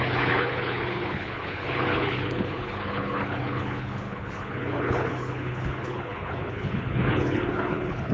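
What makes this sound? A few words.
airplane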